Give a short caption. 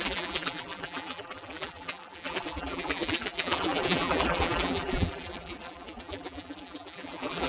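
A flock of vouta pigeons flapping as they burst out of the loft and circle overhead. The rush of wings swells and fades several times.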